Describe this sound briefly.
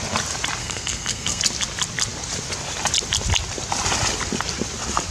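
Footsteps crunching and rustling through dry leaf litter.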